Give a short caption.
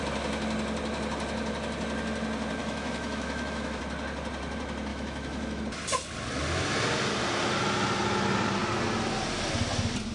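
Diesel engine of a water tanker truck running as it sprays water on a dirt road, with a steady hiss over the engine.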